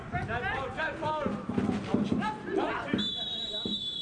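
Referee's whistle blown for a foul, one long steady blast starting about three seconds in, after voices calling out on the pitch.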